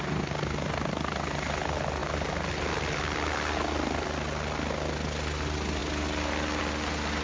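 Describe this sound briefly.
Air ambulance helicopter running close by as it lifts off and climbs away.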